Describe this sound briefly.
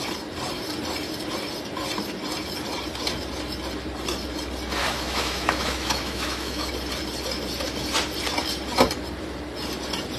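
A utensil stirring a thick, sticky fudge mixture of melting marshmallows and chocolate chips in an enamelled pot, giving faint, steady scraping and rubbing with occasional light clicks against the pot.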